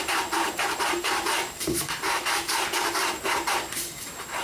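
Sandpaper rubbing around the cut edge of a plastic model rocket nose cone, quick rhythmic hand strokes about four a second, smoothing the cut base. The strokes ease off for a moment near the end.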